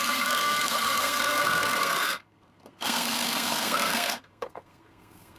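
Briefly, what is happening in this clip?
Cordless impact driver driving screws into an oak table frame: several short bursts.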